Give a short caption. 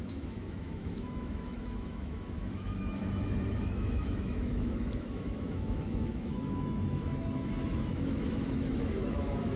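KAI diesel-electric locomotive running through the station with a steady low rumble.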